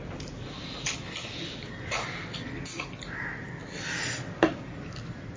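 Fingers working food on a steel plate, with scattered small clicks and squishes. About three and a half seconds in there is a short hiss as chutney is tipped from a small steel bowl onto the plate.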